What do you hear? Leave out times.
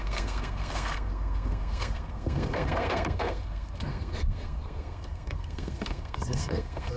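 Hands working plastic trim and a wiring connector inside a Nissan 240SX's trunk: scattered clicks and knocks.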